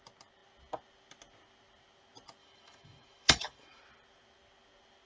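Computer mouse clicks and keyboard key presses, a few scattered light clicks with one much louder click about three and a half seconds in, over a faint steady hum.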